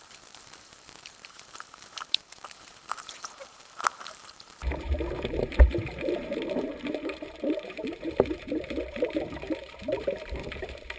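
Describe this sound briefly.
Underwater sound heard through a GoPro's waterproof housing.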